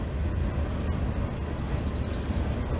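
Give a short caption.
Wind buffeting the microphone: a steady, loud low rumble with a hiss over it.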